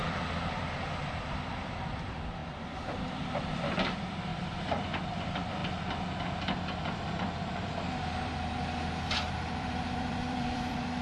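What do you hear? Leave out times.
Daewoo SL400LC-V hydraulic excavator running and working its boom, arm and swing: a steady diesel engine note that shifts now and then as the load changes.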